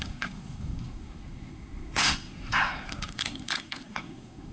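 A single .22 rifle shot, sharp and loud, about two seconds in, with a few lighter clicks before and after it.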